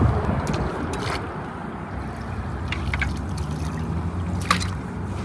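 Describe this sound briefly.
Water noise as a long-handled dip net is held in a river current, with a few light knocks.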